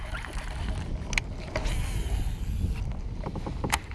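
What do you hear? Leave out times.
Sounds of fishing from a kayak.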